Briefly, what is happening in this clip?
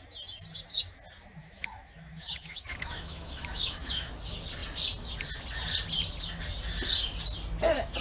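Lovebirds chirping in a busy stream of short, high chirps.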